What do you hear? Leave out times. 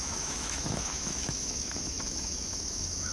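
Steady, high-pitched chorus of insects.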